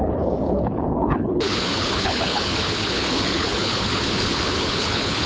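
Small waterfall in a rocky mountain stream rushing close to the microphone, a steady loud roar of water. It sounds dull at first, then suddenly brighter about one and a half seconds in.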